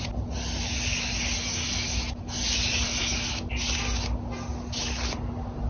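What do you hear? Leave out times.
Foam brush rubbing back and forth as it spreads wood stain over a grooved wooden board: repeated soft, hissing strokes with short breaks between them. A steady low hum runs underneath.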